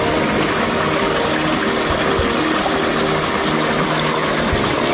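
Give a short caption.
Small woodland stream rushing over a rocky cascade, a steady gushing of water.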